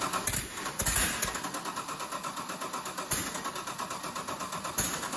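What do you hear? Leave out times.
Carburetted marine V8 engine on a test stand cranking on its starter with several sharp pops.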